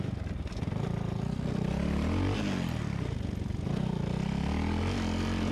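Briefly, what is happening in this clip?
2017 Honda Grom's single-cylinder 125 cc engine, breathing through an Arrow X-Kone exhaust, being ridden off-road: revs climb and drop back again and again.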